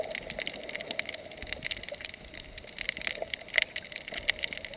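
Underwater ambience heard through a camera's waterproof housing: a muffled steady hum with many irregular faint clicks and crackles, and a couple of sharper clicks about two-thirds through.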